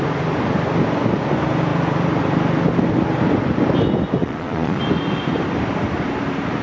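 EMD WDP4 diesel locomotive's two-stroke 16-cylinder engine running under power as the train approaches: a steady low drone.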